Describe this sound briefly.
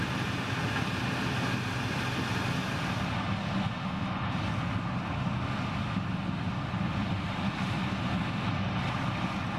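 John Deere 9560STS combine harvester running steadily while harvesting corn, its engine and threshing machinery making a constant, even drone.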